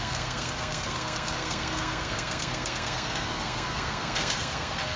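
Diesel engines of truck-mounted mobile cranes running steadily with a low hum, with scattered light clicks over it.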